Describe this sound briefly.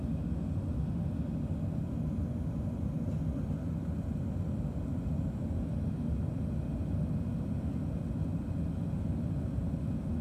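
Cabin noise of an Airbus A380-861 climbing after takeoff: its Engine Alliance GP7270 turbofans and the airflow make a steady low rumble.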